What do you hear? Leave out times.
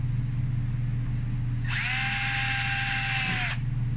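Handheld power drill with a 1/16-inch bit drilling the servo's mounting-screw holes into the plywood servo mount.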